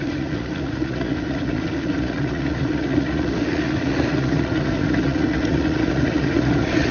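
A steady low rumbling drone that slowly grows louder.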